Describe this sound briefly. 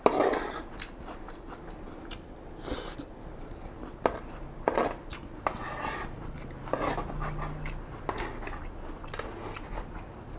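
Chewing and crunching fried rice, with a wooden spoon and a fork scraping and knocking against a plate as the last of the rice is gathered up.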